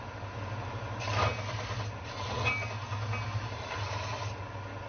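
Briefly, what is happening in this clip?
Electric drum sander starting up and running steadily, with repeated rasping bursts as the corners of pine 2x4 blocks are pressed against its sanding sleeve to round them.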